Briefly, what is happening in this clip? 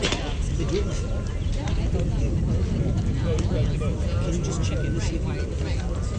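Indistinct, distant chatter of baseball players and onlookers over a steady low rumble, with a few faint knocks.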